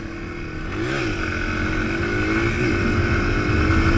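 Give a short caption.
Single-cylinder four-stroke engine of a 230 dirt bike running under way.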